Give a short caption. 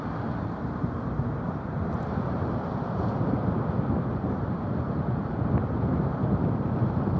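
Road and wind noise of a camper van driving, heard from a microphone on its roof.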